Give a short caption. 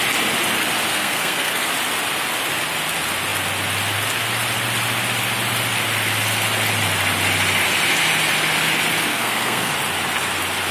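Heavy rain pouring down steadily in a downpour.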